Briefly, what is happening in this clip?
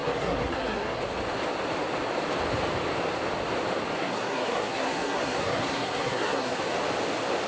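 Heavy rain pouring in a thunderstorm with strong gusting wind, a steady loud rush with uneven low rumbles from the gusts.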